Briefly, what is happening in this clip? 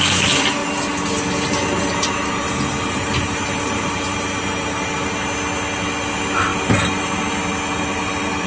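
CNC lathe running with a stream of cutting coolant splashing over the spinning chuck and workpiece, over a steady machine hum with several fixed tones.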